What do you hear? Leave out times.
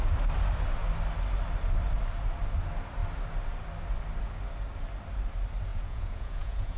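Car driving: a steady low rumble of road and wind noise that swells and dips.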